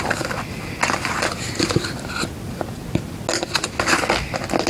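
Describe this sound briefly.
Handling noise as modelling clay is worked in and around a plastic sushi mould: scattered rustling and crinkling with light plastic clicks.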